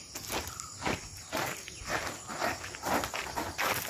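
Footsteps on a packed dirt yard, a brisk walk at about two steps a second.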